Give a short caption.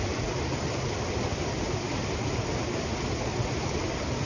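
Small waterfall pouring into a rock pool: a steady rush of falling and splashing water.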